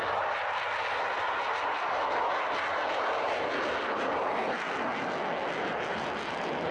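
Saab JAS 39 Gripen fighter's Volvo RM12 jet engine on afterburner during a low take-off run and steep pull-up: a loud, steady jet rush whose pitch slowly sweeps as the aircraft passes.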